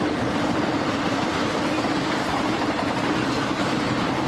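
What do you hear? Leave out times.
Long intermodal freight train rolling past: steady rumble of steel wheels on rail with the clickety-clack of car wheels over rail joints. After a sudden cut and a brief quieter stretch, lead BNSF GE diesel locomotives pass with engines running and a steady tone that dips slightly in pitch as they go by.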